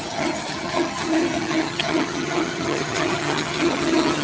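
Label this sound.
vehicle engine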